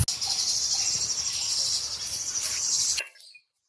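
Steady high-pitched chirring of insects, with a brief low thump at the start; the chirring cuts off suddenly about three seconds in.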